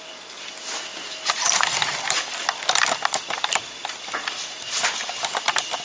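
A kitten eating raw minced meat, chewing and licking its lips: irregular wet smacking clicks, thickest about a second in, with a lighter run near the end.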